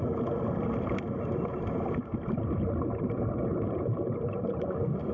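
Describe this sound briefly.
Underwater ambience: a steady, churning water noise with a few faint clicks.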